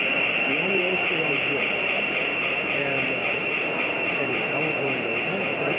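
Background chatter of several people talking indistinctly, with a steady high-pitched hiss underneath throughout.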